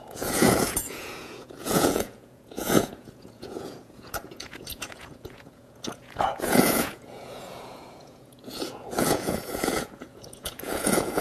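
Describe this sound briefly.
Close-up eating sounds of ramen noodles being slurped in several noisy pulls, with wet chewing between them.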